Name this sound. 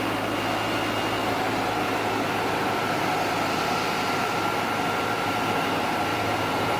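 engine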